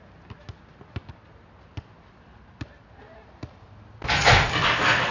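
Basketballs bouncing on an outdoor court, heard as scattered sharp knocks. About three and a half seconds in, a loud rustling clatter lasts a second and a half, then gives way to a low steady hum.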